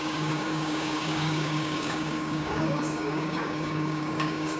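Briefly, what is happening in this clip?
Steady motor hum with a constant hiss from a running electric appliance.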